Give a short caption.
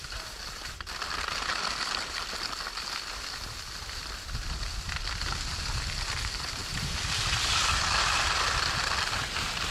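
Wind buffeting the microphone while skiing downhill.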